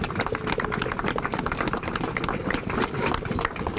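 Audience applauding: a dense, steady run of many hand claps.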